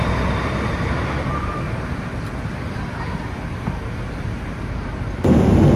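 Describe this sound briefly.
Road traffic at a station bus rotary, with buses and cars running.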